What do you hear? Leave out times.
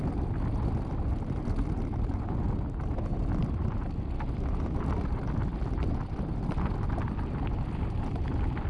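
Wind rushing over the microphone of a camera riding on a mountain bike, with the tyres crunching over a gravel road and small rattles from the bike.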